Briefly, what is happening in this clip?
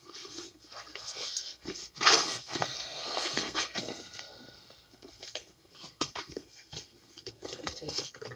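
Cardboard gift box being handled and opened: the flaps and the packing inside rustle and scrape in bouts, with many small clicks and taps.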